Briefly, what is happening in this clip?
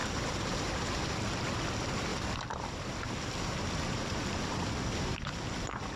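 Shallow, fast river rushing over stones and gravel: a loud, steady rush of water, with now and then a faint brief splash or knock.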